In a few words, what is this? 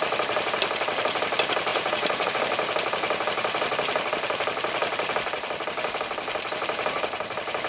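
soil trommel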